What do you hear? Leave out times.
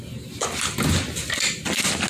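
A German Shepherd moving about on a hardwood floor: irregular clicks and scuffs of its paws and nails, with short knocks, as it goes after a dropped treat.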